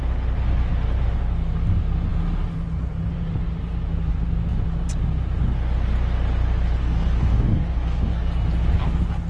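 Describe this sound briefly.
Lorry's diesel engine running at low revs, heard from inside the cab as the truck is manoeuvred, its level swelling a little a few times.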